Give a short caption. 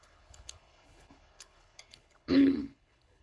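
Scattered light clicks and clinks of tableware and food being handled at a meal table.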